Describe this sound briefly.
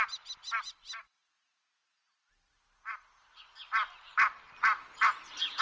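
Barnacle geese calling.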